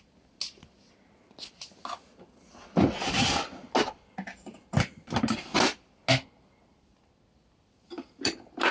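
Irregular plastic clicks, knocks and a brief scrape as the hard plastic body of a switched-off Philips Universe FC9004 bagged vacuum cleaner is handled, its top lid opened and the bag holder lifted out.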